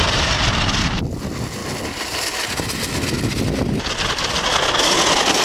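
Direct-drive brushless RC snowcat (tracked vehicle) driving on beach sand: a continuous noisy rush of motors and track links, whose high hiss drops away briefly twice.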